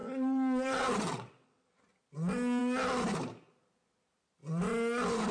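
Male lion roaring: three long roars about two seconds apart, each rising and then falling in pitch.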